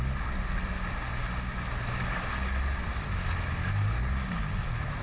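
Small motorboat under way, its engine running steadily at an even throttle, mixed with wind buffeting the microphone and the rush of water past the hull.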